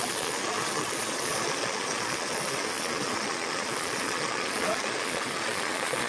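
Stream water running steadily, a constant noise of flowing water.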